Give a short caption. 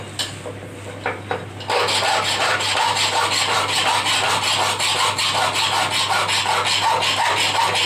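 Hand file rasping on the steel blade of a 12-inch Taksali kirpan clamped in a bench vice, in quick, continuous back-and-forth strokes.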